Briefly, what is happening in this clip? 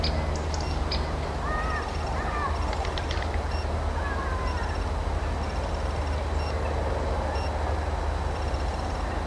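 Outdoor ambience: assorted birds calling and chirping now and then over a steady low rumble.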